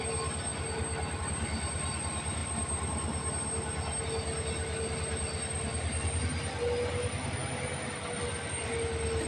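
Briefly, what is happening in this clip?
Freight train rolling slowly past with its steel wheels squealing on the rails.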